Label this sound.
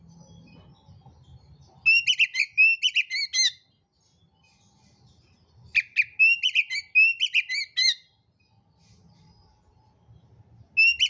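magpie-robin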